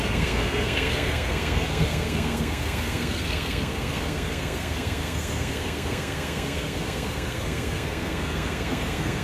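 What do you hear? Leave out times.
Steady low engine hum of outdoor port ambience.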